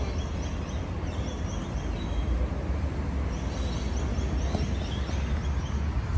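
Outdoor ambience: a steady low rumble, with birds chirping in quick runs of short high notes, three or four times.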